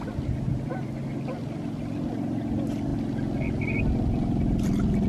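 Boat engine running with a steady low drone that grows louder over the last second or two as it comes closer.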